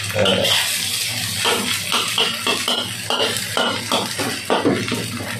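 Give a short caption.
A metal spatula stir-frying rice in a wok, scraping and clinking against the pan in quick, irregular strokes over a steady frying sizzle.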